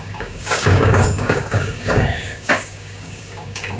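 Kitchen handling sounds: vegetables taken from a plastic mixing bowl and set into a roasting tray, a few soft knocks and rustles, the loudest about a second in.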